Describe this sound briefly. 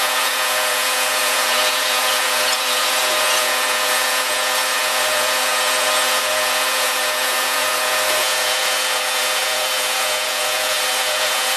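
Steady, unchanging machine noise with several held humming tones, like a power tool or machinery running continuously.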